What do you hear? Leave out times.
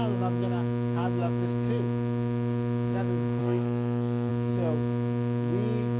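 Steady electrical mains hum with a stack of overtones, unchanging throughout, with faint scattered voices underneath.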